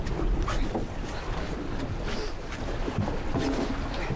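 Wind buffeting the microphone over the rush of choppy sea against a small fishing boat's hull, with a few short sharp knocks.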